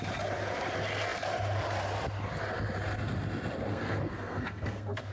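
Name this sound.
skateboard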